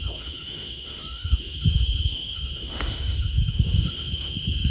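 Crickets chirring in a steady, high-pitched evening chorus, with a low uneven rumble underneath.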